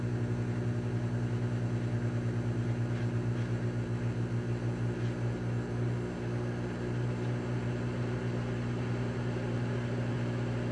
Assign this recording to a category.
Sound effects > Objects / House appliances